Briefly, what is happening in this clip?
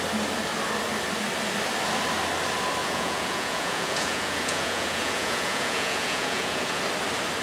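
Steady hissing noise with a constant low hum, the ambience of a large hall where 5-inch gauge live-steam model trains are running.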